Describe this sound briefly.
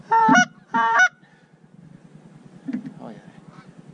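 Hand-held goose call blown to imitate Canada geese: single honks and short pairs of honks.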